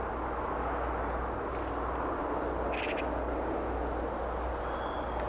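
Outdoor ambience: a steady background rumble and hiss with a few short, high bird calls, the clearest about two and a half seconds in.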